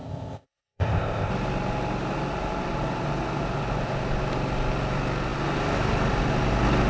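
Steady engine and traffic noise from vehicles, starting after a brief cut to silence and growing louder about seven seconds in.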